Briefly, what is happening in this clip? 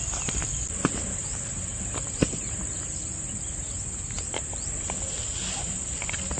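Outdoor ambience: a steady, high-pitched insect drone throughout, with scattered short chirping calls, a few sharp clicks and a low rumble.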